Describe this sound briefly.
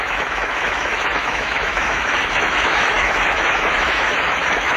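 Large concert audience applauding, growing gradually louder.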